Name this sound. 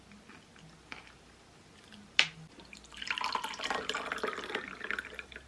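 pouring tea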